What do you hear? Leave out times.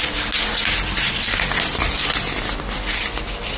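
Paper instruction manual being handled and its pages turned: crisp paper rustling and crinkling in four short flurries.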